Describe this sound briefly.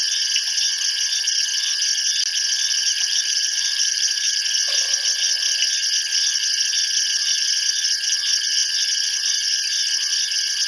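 Steady night chorus of insects, several high trilling layers on top of each other.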